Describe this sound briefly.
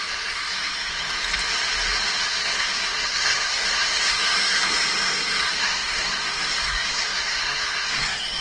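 Mountain bike coasting fast down a paved lane: steady tyre hum with gusty wind on the microphone and a couple of sharp knocks from bumps.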